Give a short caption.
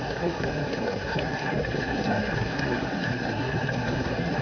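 Underwater ambience heard through a camera's waterproof housing: a steady, muffled rush of water noise.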